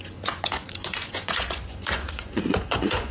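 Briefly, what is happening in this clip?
Freezer frost being bitten and chewed.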